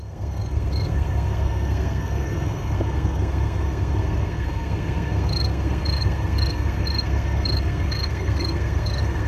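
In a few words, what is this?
insects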